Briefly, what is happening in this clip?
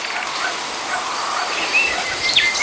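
Birds singing and calling outdoors: many short chirps and quick falling notes over a steady faint outdoor hiss.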